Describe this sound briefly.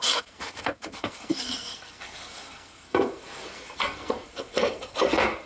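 Wooden workpieces and hand tools being handled, with a scatter of knocks, clicks and rubbing.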